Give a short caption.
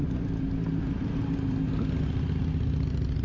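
Motorcycle engine running under way.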